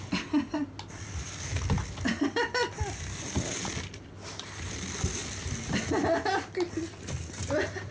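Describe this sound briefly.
A Pomeranian's excited sniffing and snuffling noises, coming in a few short bursts, as it investigates a remote-control toy mouse.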